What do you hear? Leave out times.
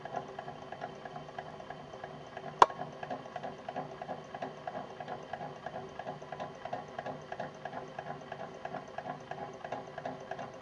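Steady fine crackling and bubbling hiss from a homemade Stirling engine rig running over its flame, with the water at the engine heating toward the boil.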